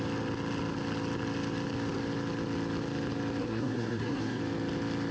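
Detroit Diesel 6-71 two-stroke diesel engine in a runaway, running loud and steady at a fixed high pitch, out of the control of its governor.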